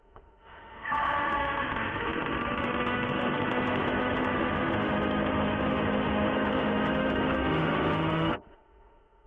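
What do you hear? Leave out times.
Red cordless power driver running under load as it sinks long TimberLOK structural screws through OSB into a log.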